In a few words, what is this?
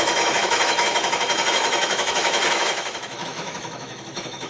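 drill press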